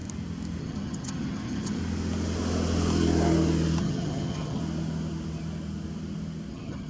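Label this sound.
vehicle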